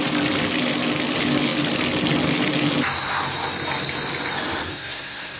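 Water running from a bathtub tap into the tub, with a steady hiss that changes about two and a half seconds in and turns quieter about four and a half seconds in as the flow is adjusted.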